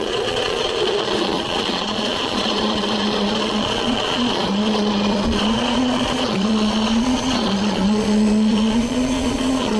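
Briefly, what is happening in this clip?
Electric countertop blender crushing ice and strawberries into a smoothie. The motor starts abruptly and hums steadily.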